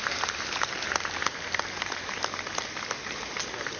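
Audience applauding: many hands clapping in a dense patter of sharp claps, thinning a little toward the end.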